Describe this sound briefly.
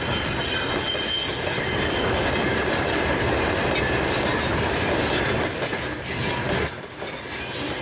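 Freight wagons rolling past, their wheels clattering over the rail joints and squealing.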